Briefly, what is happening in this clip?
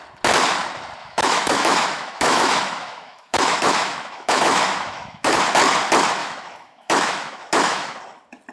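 Handgun shots fired on a range, each with an echoing tail.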